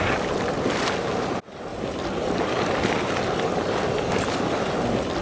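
Steady rushing hiss of steam venting from fumaroles in a geothermal field, mixed with wind on the microphone. The sound cuts out for an instant about a second in, then carries on.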